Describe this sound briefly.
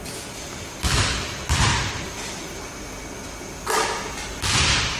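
A basketball bouncing on a hardwood gym floor: single bounces and short runs of dribbles at an uneven pace, each thud ringing out in the hall's echo.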